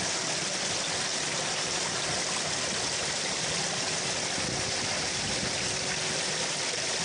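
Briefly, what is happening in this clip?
Steady rushing, splashing water in a koi pond, with koi churning and gulping at the surface amid aerated, bubbling water. A faint steady hum runs underneath.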